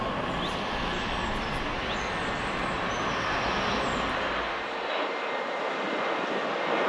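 Jet aircraft engines running: a steady rushing noise with a faint whine in it, and small birds chirping high above it. The low rumble drops out suddenly about two-thirds of the way through.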